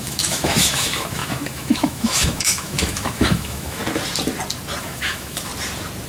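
Two dogs play-fighting: an irregular run of short breaths, jaw clicks and scuffles, busiest in the first three seconds or so and thinning out after.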